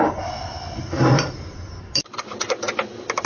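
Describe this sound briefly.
Metal clicking and clinking from a torque wrench and the sprocket bolts being tightened on a BMW F650GS sprocket carrier.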